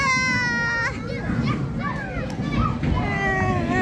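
A young child's high-pitched, drawn-out squeal lasting about a second, then a shorter call falling in pitch near the end, over a steady low background rumble.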